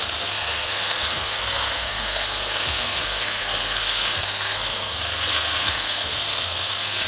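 Potato slices and cumin seeds frying in very hot oil in a pan, sizzling steadily as they are stirred with a spatula.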